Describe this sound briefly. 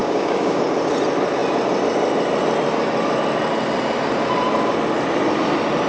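Engine sounds from radio-controlled model trucks, a steady simulated truck engine running from their sound units.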